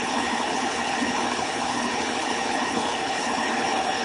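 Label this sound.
stand mixer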